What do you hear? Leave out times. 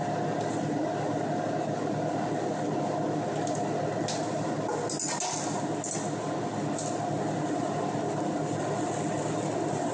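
A spatula scraping thick frozen ice cream out of a stainless steel mixer bowl into a plastic cup.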